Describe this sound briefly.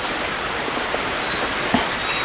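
Irregular sharp knocks of stones struck on oil palm nuts as chimpanzees crack them.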